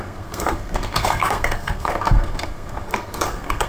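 Computer keyboard keystrokes: an irregular run of clicks as a line of code is pasted into place again and again.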